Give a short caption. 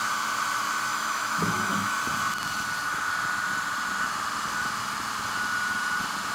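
Steady rushing hiss of air from the diode laser head's air assist and fan, with a thin high whine that cuts in and out as the laser engraves the coated carbide bit shank.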